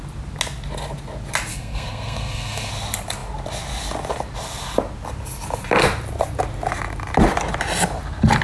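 A white paperboard Apple Pencil box being opened and handled: faint rustling and scraping of the box parts, with a few sharp knocks, the loudest a little after five and a half seconds in and again near seven and a half seconds in.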